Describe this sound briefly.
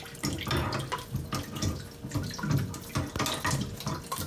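Water running from a hot-water supply line's quarter-turn stop valve into a bucket while the line is still under pressure, with irregular clicks and knocks of the metal fittings being handled.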